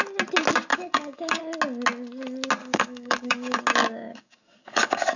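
A high voice held on long steady notes that step up and down in pitch, over a rapid, irregular run of sharp clicks. Both stop about four seconds in, followed by a short burst of hissy noise.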